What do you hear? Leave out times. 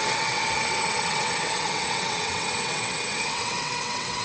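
Engines of a large radio-controlled scale Junkers Ju 52 trimotor running with a steady whine.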